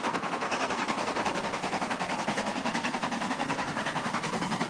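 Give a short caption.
LNER K1 class 2-6-0 steam locomotive working hard, its exhaust beats coming thick and fast over the rumble of the train.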